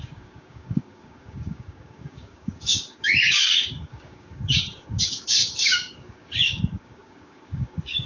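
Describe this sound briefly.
Cockatiel chicks calling.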